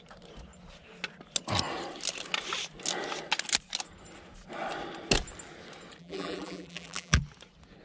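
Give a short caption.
Metal clinking and jangling of a climbing arborist's carabiners and rigging hardware, with irregular clicks, rustling and a few heavier knocks.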